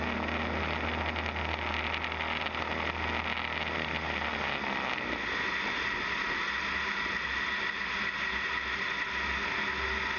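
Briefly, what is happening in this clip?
Cessna 172 Skyhawk's piston engine and propeller running under heavy wind rush at a wing-mounted microphone during a runway roll.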